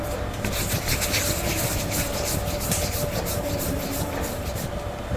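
Hands rolling a ball of yeast bun dough between the palms: faint, soft rubbing and light scratching, with one small click near the end.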